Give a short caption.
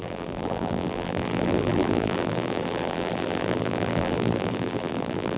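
Wind buffeting the microphone.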